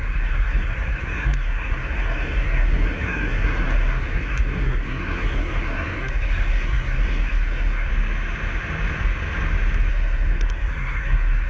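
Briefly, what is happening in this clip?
2016 Dodge Viper ACR at track speed, heard from a camera low on its front splitter: heavy wind and road rumble on the microphone, with its 8.4-litre V10 repeatedly rising in pitch as it pulls through the gears.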